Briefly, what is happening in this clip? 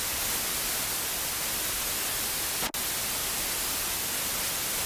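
Steady white-noise static hiss, like a detuned TV or worn VHS tape.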